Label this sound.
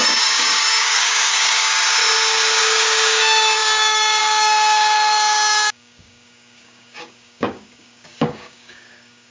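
router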